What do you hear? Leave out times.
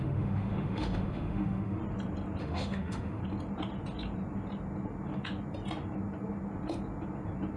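Close-up eating of hakka noodles with forks: chewing and mouth noises, with scattered sharp clicks of forks against steel plates over a steady low hum.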